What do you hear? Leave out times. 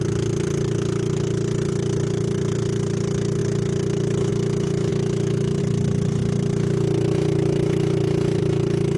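Pump boat's engine running steadily under way, its pitch shifting slightly a few times.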